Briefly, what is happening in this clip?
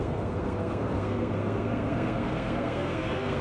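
V8 dirt late model race engines running hard on a dirt oval.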